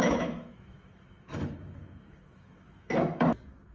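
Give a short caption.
Irregular knocks and clinks of hard objects being handled and set down, a dozen or so, some ringing briefly like glass or dishes.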